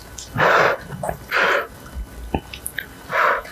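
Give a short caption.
A person eating very spicy instant noodles.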